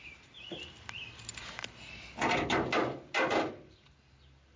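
Loose car trunk lid being flipped over on asphalt: about two and a half seconds in, three loud scraping clunks over a little more than a second as the panel drags and lands.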